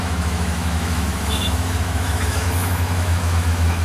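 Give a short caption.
Heavy diesel engines of working excavators and dump trucks running steadily, a low drone that swells and eases as the machines dig and load.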